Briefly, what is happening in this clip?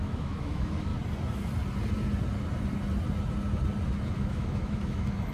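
A bus running.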